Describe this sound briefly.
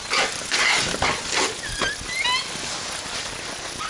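A front door being handled and opened: a quick run of clicks, knocks and rattles, a few short high squeaks.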